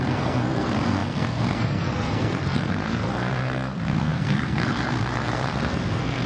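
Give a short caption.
Motocross bike engines running hard at high revs, the pitch rising and falling as the bikes race.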